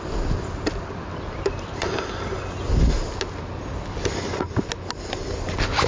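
Plastic fly box being handled and snapped shut: a few sharp plastic clicks and taps, bunched together about four seconds in, with a louder knock near the end.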